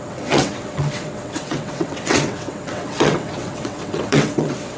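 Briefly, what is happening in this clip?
A cardboard box being torn open by hand.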